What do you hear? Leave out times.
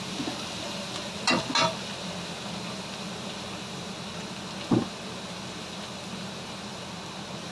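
A metal spatula scraping and clinking against a stainless steel wok while ginger strips are stir-fried in hot oil, over a faint sizzle.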